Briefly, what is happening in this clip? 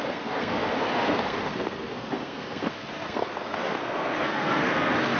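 Vehicles passing on a street.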